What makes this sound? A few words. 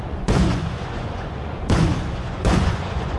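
fireworks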